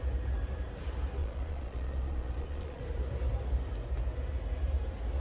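Steady low background rumble with a sharp click about five seconds in.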